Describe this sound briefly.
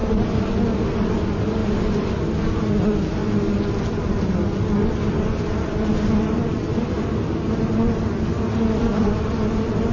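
Many honeybees buzzing as they fly in and out of a hive entrance: a steady, slightly wavering hum.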